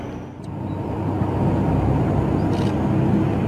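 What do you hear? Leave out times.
Heavy military vehicles driving past with a steady engine drone.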